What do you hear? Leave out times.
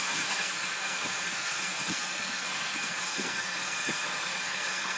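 Sandpaper held by hand against a wood vessel spinning on an electric wood lathe.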